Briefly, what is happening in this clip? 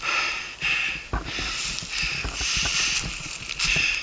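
Mountain bike riding down a dirt singletrack.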